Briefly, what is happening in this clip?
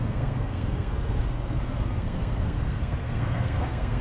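Street traffic: motor vehicle engines giving a steady low rumble, with faint voices of people nearby.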